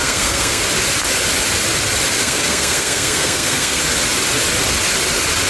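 Steady beach ambience: wind rumbling on the microphone over the even hiss of small waves washing along the shore.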